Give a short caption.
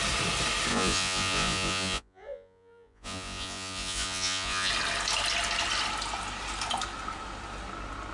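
Wooden spoon stirring and scraping paste frying in oil in a stainless steel pot.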